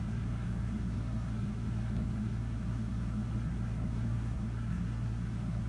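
Steady low hum of a running incubator fan motor, unchanging throughout.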